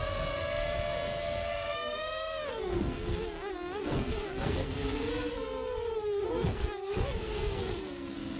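Whine of an FPV model aircraft's electric motors and propellers heard from the onboard camera, with wind rumbling on the microphone. The pitch holds high, drops sharply about two seconds in, wavers up and down through the middle as the throttle changes, then settles lower and steady near the end.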